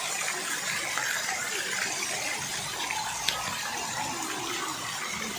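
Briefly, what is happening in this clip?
Steady splashing of park fountain jets falling into a shallow pool.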